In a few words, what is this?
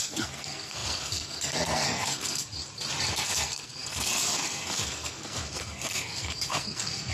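human cry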